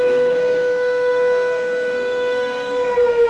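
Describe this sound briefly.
Mechanical siren sounding one loud, steady tone.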